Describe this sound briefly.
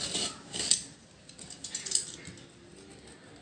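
Snap-off utility knife slicing through the plastic wrap and packing tape on a cardboard box, in irregular scraping strokes, with cardboard flaps being pulled open and rustling.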